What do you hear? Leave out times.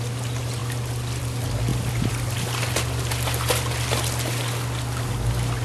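Pool water splashing and sloshing as dogs paddle and a person wades, with scattered small splashes over a steady low hum.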